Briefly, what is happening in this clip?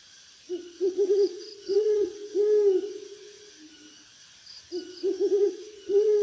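Owl hooting.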